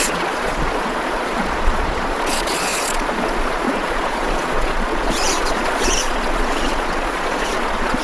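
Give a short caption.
Shallow, rocky mountain stream running steadily over stones.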